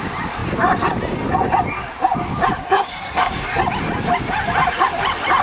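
Zebras calling: many short, repeated barking yelps from several animals, overlapping, over a steady low rush of wind and water.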